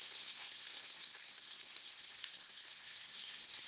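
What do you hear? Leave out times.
Flour-coated halva fish (pomfret) sizzling as it shallow-fries in hot oil in a pan.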